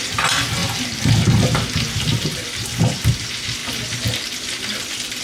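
Hands tossing cubed vegetables coated in flour and seasoning in a glass baking dish: irregular soft rustling, with a few dull knocks about a second in and again about two and a half seconds in.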